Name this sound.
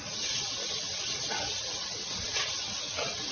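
frying meat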